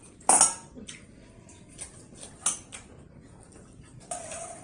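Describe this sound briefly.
Stainless steel bowls clinking and scraping as hands mix and scoop watered rice, with scattered sharp knocks.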